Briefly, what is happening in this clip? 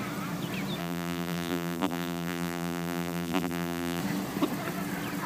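Mallard ducklings peeping faintly.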